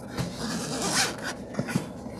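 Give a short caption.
Zipper of the HoloLens's zip-around clamshell carrying case being pulled open around its edge, in short rasping pulls with a few clicks.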